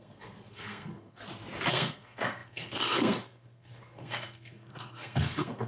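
Cardboard shipping box being handled and its packing tape picked at and cut open: a run of irregular rustles and scrapes, loudest about one and a half and two and a half seconds in.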